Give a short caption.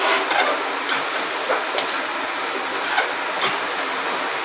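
Movement noise from a person shifting and settling on a sofa: scattered light clicks and taps over a steady hiss.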